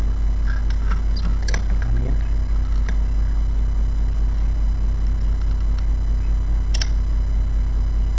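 Steady low electrical hum, with a few sharp isolated clicks from the Soviet SB-1M/50 electromechanical impulse counter's ratchet mechanism, about a second in and again near the end. Right at the end a quick regular run of clicks starts as the counter begins stepping.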